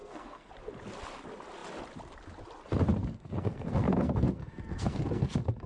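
Plastic duck decoys and their cords being handled and stowed in a kayak: rustling and knocking, which gets louder about three seconds in.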